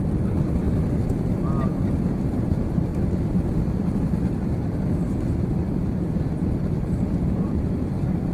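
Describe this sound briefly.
Steady low rumble heard inside the cabin of an Airbus A350 taxiing, its Rolls-Royce Trent XWB engines running at low thrust, even in level throughout.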